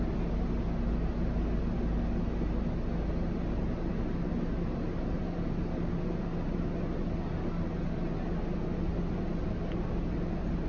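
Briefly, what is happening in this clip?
Scania K230UB bus's five-cylinder diesel engine idling steadily, heard from inside the passenger cabin as a constant low rumble with a steady hum.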